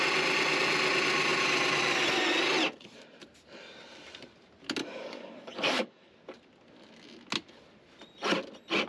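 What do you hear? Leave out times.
Cordless drill running steadily as it bores into the van's sheet-metal underbody.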